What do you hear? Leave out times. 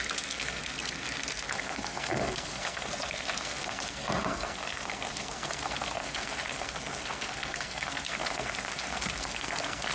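Beaten egg sizzling in a hot, oiled frying pan.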